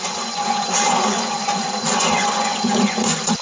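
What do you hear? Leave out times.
Water squirting from a thin plastic tube and splashing and trickling over a toy backhoe loader, with a steady hum beneath it. The splashing gets louder shortly before the sound drops abruptly to a quieter hiss.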